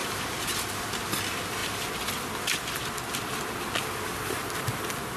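Freshly cut sticks being pushed and adjusted in a woven wattle bench, giving scattered light wooden clicks and one sharp crack about two and a half seconds in, over a steady high hiss.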